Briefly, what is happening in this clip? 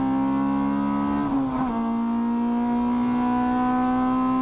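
Honda Cup race car's four-cylinder engine under racing load, heard from inside the cockpit.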